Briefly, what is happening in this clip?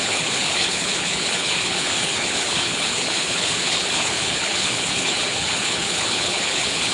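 Heavy rain pouring steadily onto a sheet roof overhead and onto broad banana and coconut palm leaves, with runoff streaming off the roof edge.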